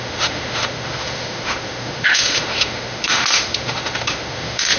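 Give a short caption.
Small metallic clicks and taps from a screwdriver and screws on the sheet-metal case of an altitude encoder being taken apart.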